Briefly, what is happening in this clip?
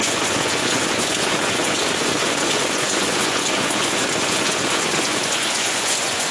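Heavy rain falling on garden plants, grass and stone paving.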